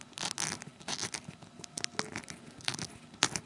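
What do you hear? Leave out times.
Orange plastic twist-on wire nut being screwed by hand onto stripped wire ends: faint, irregular scratching and clicking.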